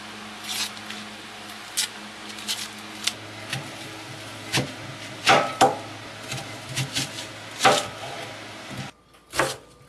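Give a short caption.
Food-prep sounds: scattered clinks and knocks of utensils and dishes over a steady low hum.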